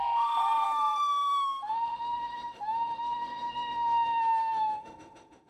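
Steam locomotive whistles: a couple of short dipping toots, then several long held blasts. Under them a fast, even beat grows plain and fades away near the end.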